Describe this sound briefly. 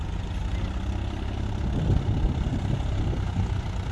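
Diesel tractor engines running steadily.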